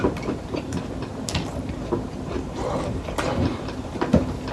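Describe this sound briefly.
Close-up chewing of a mouthful of fast food: wet smacks and clicks of the mouth, scattered and irregular.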